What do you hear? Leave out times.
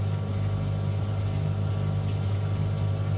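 Beko bPRO500 washing machine's empty drum spinning at a steady speed during its calibration cycle.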